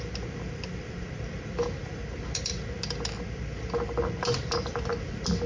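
Glass straw stirring strawberry lemonade in a glass tumbler, clinking lightly against the glass in a run of small scattered clicks that come thicker over the last couple of seconds.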